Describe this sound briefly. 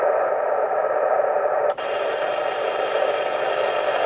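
Yaesu FT-897 transceiver's speaker giving out a steady, dense rushing hiss of local radio interference (QRN) that holds the S-meter around S8 on the VHF band.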